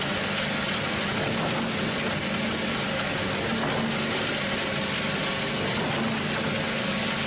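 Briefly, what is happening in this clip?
HAMAC concrete pump running steadily while pumping concrete on site: a continuous machine drone with a constant low hum and no pauses.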